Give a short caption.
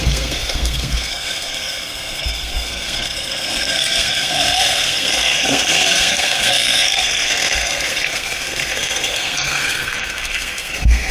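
Enduro dirt-bike engines running and revving on a rocky trail, with clattering and scraping from stones and the bikes.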